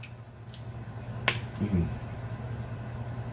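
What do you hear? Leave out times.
Mouth sounds of sucking and licking wing sauce off fingers: a few sharp wet clicks and smacks.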